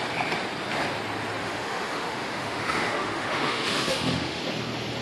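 Steady low drone of boat engines under an even wash of wind noise on the microphone.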